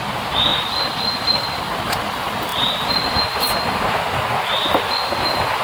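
A few sharp high-heel footsteps on a paved path, then a steady outdoor background hiss with a bird repeating a short high call about every two seconds.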